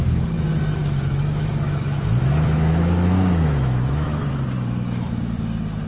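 Nissan R32 Skyline GT-R's RB26 straight-six, converted to a single HKS T04R turbo, running just after being started. Its pitch rises briefly with a light rev about two seconds in, falls back about a second and a half later, then holds steady.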